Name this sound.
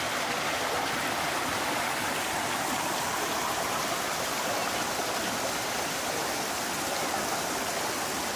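stream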